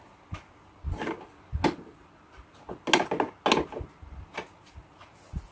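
Scattered light knocks and clicks of hands handling plastic parts and wiring, irregular and short, loudest a little past the middle.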